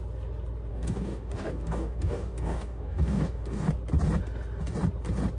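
Wet washcloth scrubbing a leather purse: irregular rubbing and rustling strokes with a few soft bumps, over a steady low background hum.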